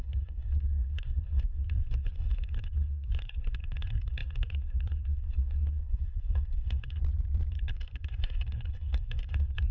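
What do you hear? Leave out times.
Steady low rumble of wind and trail vibration on a mountain-biking camera's microphone while riding through snow, with on-and-off patches of higher-pitched noise from the bike rolling over the trail.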